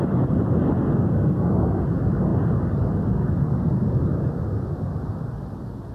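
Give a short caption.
Jet noise from a formation of U.S. Air Force F-16 fighters flying past.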